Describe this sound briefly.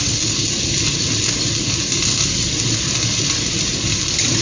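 Sliced onions frying in hot oil in a stainless steel pot.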